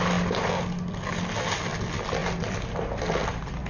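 Paper stuffing crinkling and rustling as a hand rummages through it inside a fabric handbag, with a few sharp crackles.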